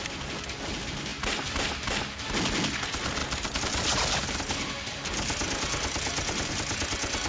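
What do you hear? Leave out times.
Dense battle gunfire.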